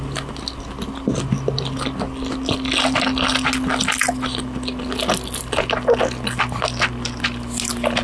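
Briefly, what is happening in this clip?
Close-miked binaural chewing of sushi rice with raw salmon and fish roe.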